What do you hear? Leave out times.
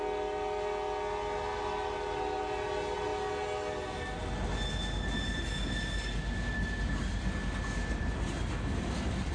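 A CSX freight locomotive's multi-chime air horn sounds a long, loud chord for a grade crossing as the engine passes.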